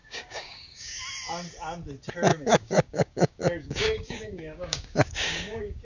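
A quick run of sharp slaps, about a dozen in three seconds starting about two seconds in: a man swatting at biting insects, killing most of them. His voice runs under the slaps without clear words.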